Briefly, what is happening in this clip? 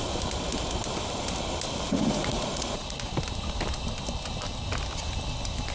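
Wood fire crackling in a hexagonal metal fire pit, with scattered sharp pops over a steady hiss.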